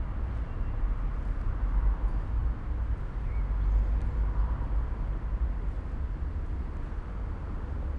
Sonnenallee, Neukölln, Berlin - abandoned factory
walk and ambience in an abandoned factory. this building is relatively new, according to a worker i've spoken too, but is in the process of beeing dismantled for the A100 motorway.
(Sony PCM D50, DPA4060)